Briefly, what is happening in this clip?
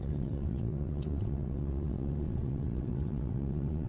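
Steady low rumble of an airliner cabin, the constant engine and airflow noise heard from a passenger seat, with a few faint clicks.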